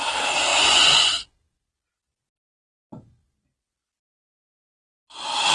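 Steel plane iron held in a honing guide, scraped along a King waterstone in two long strokes, one at the start and one near the end, with a faint tap in between. This is the honing of a microbevel (secondary bevel) on the Lie-Nielsen No. 5 jack plane's blade.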